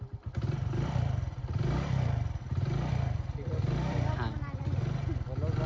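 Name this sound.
motorcycle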